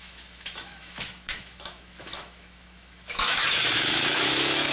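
A few light clicks and knocks, then about three and a half seconds in a gasoline power lawnmower engine starts suddenly and keeps running loudly and steadily.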